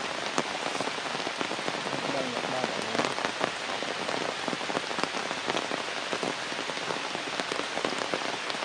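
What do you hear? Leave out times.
Steady rain falling through forest foliage: an even hiss with many separate drops ticking on the leaves.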